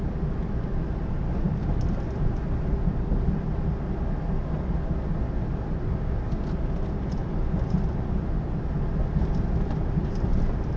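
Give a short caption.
Inside a lorry cab at motorway cruising speed: the diesel engine running and the tyres rumbling steadily, with a steady hum under it and a few faint ticks and rattles.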